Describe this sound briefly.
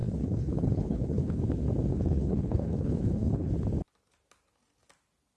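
Twin-head USB desk fan running, its air blowing onto the microphone as a steady low rushing noise.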